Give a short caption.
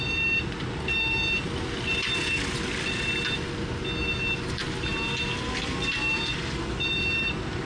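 LiftHero CPD25 electric forklift manoeuvring.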